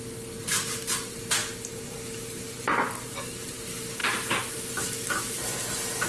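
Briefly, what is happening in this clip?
Chopped garlic frying in oil in a small pan, sizzling, with a spoon stirring and clicking against the pan.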